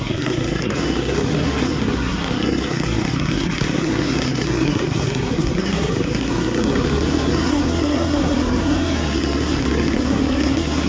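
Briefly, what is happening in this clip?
A dirt bike engine runs while riding a trail, its pitch rising and falling with the throttle.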